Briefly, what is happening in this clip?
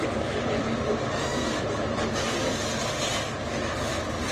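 Loaded iron-ore wagons of a heavy freight train rolling slowly past on an upgrade.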